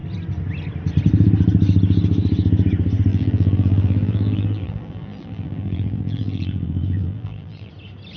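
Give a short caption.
Caged birds chirping in short, scattered calls, with the low, steady engine noise of vehicles passing on the road.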